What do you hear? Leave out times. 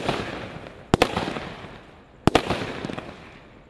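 Brothers Lion King 30-shot firework barrage cake (a battery of shot tubes) firing shot after shot.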